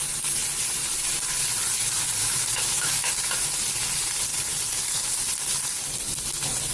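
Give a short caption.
Ginger-garlic paste frying in hot oil in a nonstick kadai.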